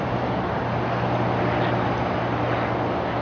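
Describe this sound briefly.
Boeing 757 on final approach: a steady rushing drone of its jet engines with a low hum under it.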